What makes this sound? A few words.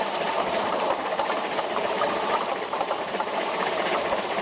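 steam locomotive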